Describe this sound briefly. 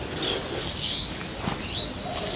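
Birds chirping and calling: many short high chirps, with some lower short calls in between.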